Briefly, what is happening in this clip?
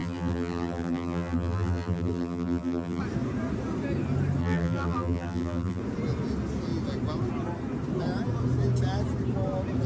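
Busy city street ambience: scattered chatter from passing pedestrians over a steady low rumble of traffic.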